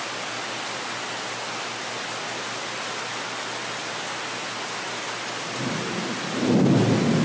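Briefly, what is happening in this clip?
Steady rain with thunder rumbling.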